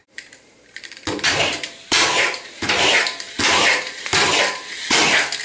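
Hydro Wheels Lightning McQueen toy car's push-back motor being wound by pushing the car backwards over and over, a short burst of noise with each stroke, about seven strokes in a steady rhythm starting a little over half a second in.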